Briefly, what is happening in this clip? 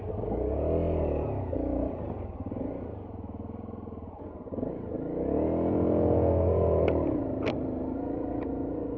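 Off-road trail motorcycle engine revving up and down over and over as the bike is ridden along a rough, stony dirt track.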